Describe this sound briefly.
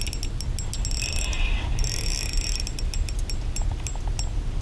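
A spinning reel working in short bursts of rapid clicking and whirring as a hooked fish is played on a light spinning rod, over a low steady rumble.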